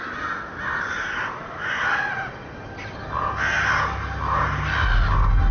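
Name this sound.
crow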